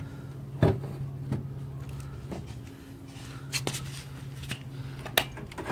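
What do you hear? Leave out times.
Scattered knocks and clunks.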